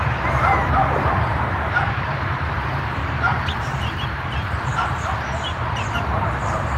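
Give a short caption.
Westie puppies giving occasional faint yips and whimpers.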